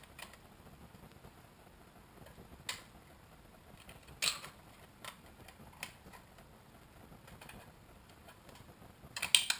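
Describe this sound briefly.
Scattered small clicks and scrapes of a 3D-printed plastic part being cleaned up by hand, support bits worked off it.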